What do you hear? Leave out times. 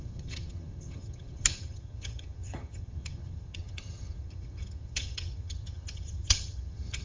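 Small hard-plastic clicks and snaps as a climate-control panel's plastic button frame is pressed and seated into its housing by hand.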